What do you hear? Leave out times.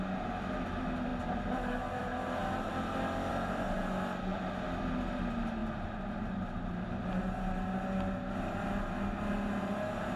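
Alfa Romeo 156 GTA race car's 3.2-litre V6 engine under racing load, heard from inside the stripped cabin.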